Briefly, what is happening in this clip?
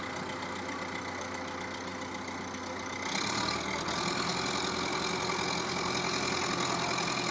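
Engine of an old tractor, standing abandoned for twenty years and just started, idling steadily.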